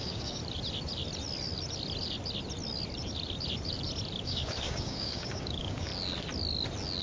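Birds chirping: a steady chorus of short, high calls, each falling in pitch, several a second and often overlapping, over a faint outdoor hiss. The calls are clearest near the end.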